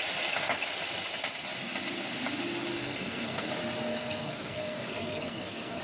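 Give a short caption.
Soaked, washed rice dropped into hot desi ghee in a kadhai: a sudden loud sizzle starts a moment in and slowly dies down.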